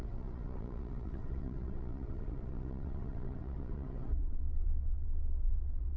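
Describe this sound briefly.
Car driving along a narrow country road, heard from inside: a steady rumble of engine and tyres.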